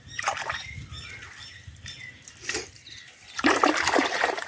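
Shallow water splashing and trickling as hands pull fish from a wet cast net, with a few light splashes and a louder splash about three and a half seconds in.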